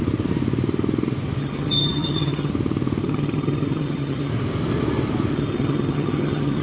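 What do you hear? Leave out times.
Steady drone of small motorcycle and tricycle engines with road noise, riding in town traffic.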